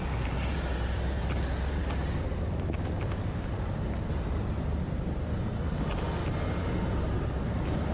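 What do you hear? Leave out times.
Vespa scooter riding over a rough gravel road: the engine and tyres make a steady low rumble, mixed with wind buffeting on the microphone and scattered light ticks of loose stones.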